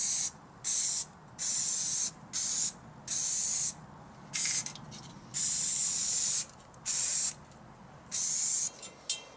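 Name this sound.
spray can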